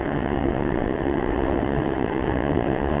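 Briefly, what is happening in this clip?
Rolls-Royce Trent 7000 turbofans of an Airbus A330-900neo running at taxi power: a loud, steady jet noise with a faint steady hum in it, unchanging throughout.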